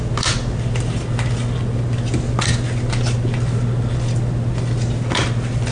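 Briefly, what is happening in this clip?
Sharp clicks and taps of trading cards being handled and set down on a table.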